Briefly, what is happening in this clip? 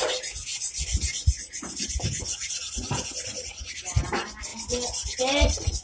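Steel kerambit blade being honed on a whetstone.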